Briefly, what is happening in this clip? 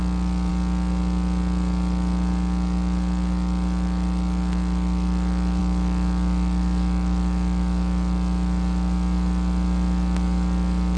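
Steady electrical mains hum and buzz on the audio line, a low hum with a stack of buzzy overtones that does not change.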